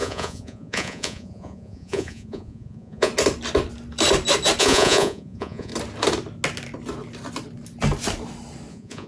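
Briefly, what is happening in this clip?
Irregular clicking and rattling of electrical wires and crimp connectors being handled and bundled against a metal panel, in bursts.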